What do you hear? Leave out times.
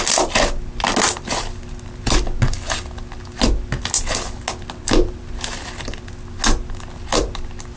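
Clear slime mixed with crushed eyeshadow powder being squeezed, kneaded and stretched by hand, giving sticky crackling and popping.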